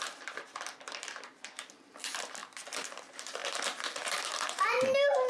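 Foil blind bag being torn open and crinkled by hand: a rapid run of crackles and rustles. A child's voice comes in near the end.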